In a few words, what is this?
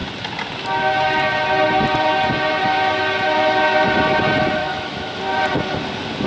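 train horn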